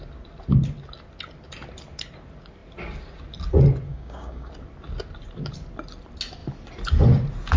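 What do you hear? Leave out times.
Close-miked biting and chewing of fresh strawberries.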